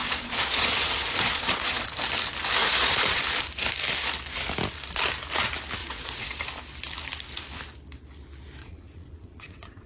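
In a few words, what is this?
bubble wrap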